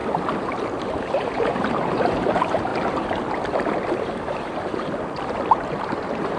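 Estuary water lapping and gurgling close by in a steady wash of many small burbles and splashes, with one sharper plop about five and a half seconds in.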